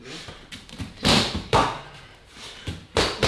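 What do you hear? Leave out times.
Gloved punches landing on handheld Muay Thai pads in a pad-work drill.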